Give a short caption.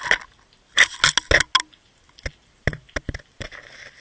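Underwater, a Water Wolf inline camera rig bumps against the pebbly seabed, giving a run of sharp clicks and knocks.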